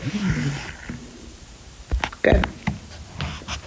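Stylus on a tablet's glass screen while a box is drawn around an answer: a handful of short, faint clicks and taps, starting about halfway through and running until near the end.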